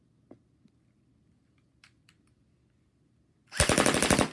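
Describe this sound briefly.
Toy pistol firing.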